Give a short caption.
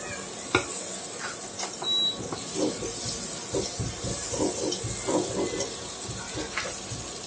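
A cube of butter melting and sizzling in a hot non-stick frying pan, pushed around with a wooden spatula that scrapes and taps against the pan.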